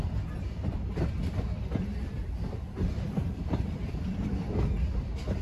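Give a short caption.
Passenger train coach rolling along the track, heard from inside the car: a steady low rumble with irregular clicks and knocks from the wheels on the rails.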